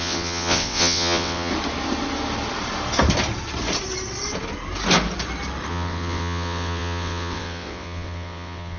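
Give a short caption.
Natural-gas garbage truck with an AMREP automated side-loader arm running through a pickup. The engine revs up and down as the hydraulic arm lifts a cart, tips it over the hopper and lowers it, with sharp bangs as the cart is shaken out and knocks against the body.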